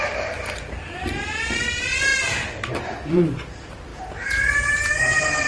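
A domestic cat meowing twice: two long, drawn-out calls a couple of seconds apart, the first rising in pitch.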